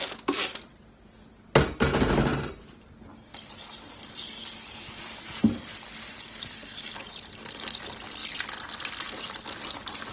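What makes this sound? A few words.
kitchen tap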